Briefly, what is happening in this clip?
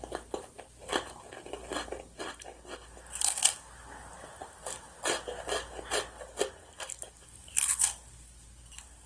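Close-miked mouth sounds of eating a chocolate ice cream bar with a crunchy nut-studded coating: crackling crunches as the shell breaks, with wet chewing in between. There are a few sharp snapping bites.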